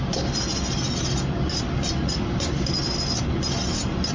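A chef's knife being honed on a steel: about a dozen quick metal-on-metal scraping swipes, coming faster from about one and a half seconds in, over a steady low hum.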